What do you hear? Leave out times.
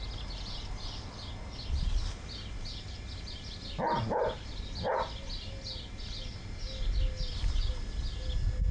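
A borzoi gives three short barks in quick succession, part of the dogs' alarm at a stork in the neighbouring field.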